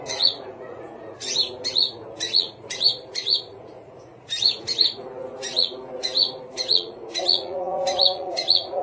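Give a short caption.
Scarlet minivet (sepah raja) calling.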